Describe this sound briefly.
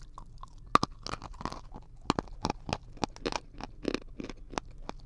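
A person biting and chewing chunks of chalk and clay close to the microphone: rapid, crisp cracks and crunches come in clustered bursts as the brittle pieces break between the teeth.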